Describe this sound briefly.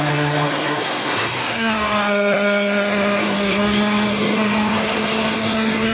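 A thickness planer planing a wooden slab. The motor's whine sits lower while the board is feeding through.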